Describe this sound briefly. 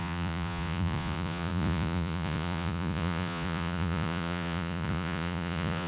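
Motorcycle engine running at a steady pitch while riding, with wind rushing over the microphone.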